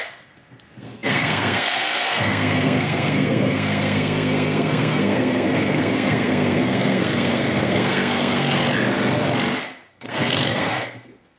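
Milwaukee M18 Super Sawzall cordless reciprocating saw, set to straight non-orbital stroke and fitted with a metal-cutting blade, sawing down through a shoe's fabric and sole. A brief blip of the trigger, then a steady run of about eight seconds, and another short burst near the end.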